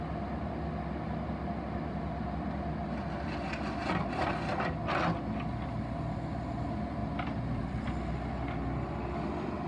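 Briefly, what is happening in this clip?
Bobcat 337 compact excavator's diesel engine running steadily while the boom and arm are worked hydraulically. A brief cluster of sharp metallic clanks.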